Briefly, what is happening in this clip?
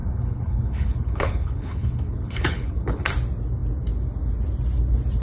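A few sharp knocks and clicks, about four in all and scattered, from tools and hands working at a tailor's cutting table. Under them runs a steady low hum.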